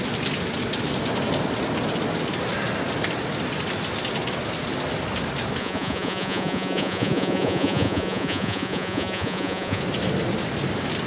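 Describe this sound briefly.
Heavy rain pouring down steadily, with occasional sharper drop hits.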